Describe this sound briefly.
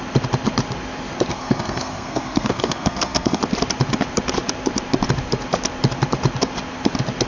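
Typing on a computer keyboard.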